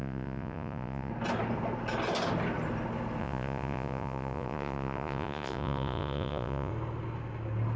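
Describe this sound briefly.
JCB 3DX backhoe loader's diesel engine running steadily, its note swelling a few times as it works under load, with about a dozen sharp knocks spread throughout as the bucket and arm work.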